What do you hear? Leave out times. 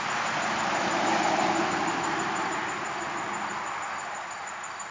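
Chorus of insects.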